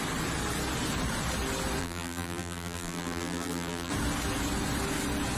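Fast-flowing muddy floodwater rushing and churning through a street, a steady, unbroken wash of water noise.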